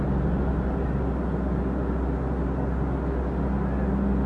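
Steady low engine rumble under a constant outdoor background noise.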